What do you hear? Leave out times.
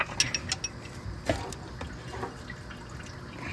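Hand tools and a socket clicking and tapping against metal engine parts while being handled.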